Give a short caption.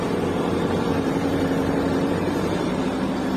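Diesel engine of a backhoe loader running close by.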